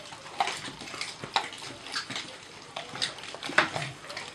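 Greyhound puppies eating raw meat: irregular wet chewing, smacking and licking sounds with small clicks.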